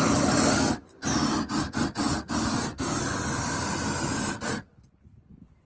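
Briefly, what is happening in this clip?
Gas roofing torch burning at full flame against torch-on bitumen membrane.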